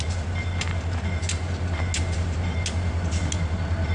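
CSX 8395 diesel locomotive running at low throttle as it rolls slowly through the yard, a steady low engine rumble. Sharp clicks come every half second or so over it.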